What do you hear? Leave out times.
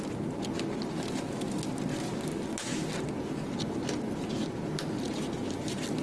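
Metal snap fasteners on a Graco FitFold stroller seat pad being pressed shut.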